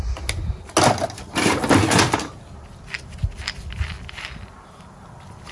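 Tools and packaged parts knocking and clicking against each other in a metal toolbox drawer as they are rummaged through and picked up. There is a cluster of louder knocks about a second in, then lighter scattered clicks.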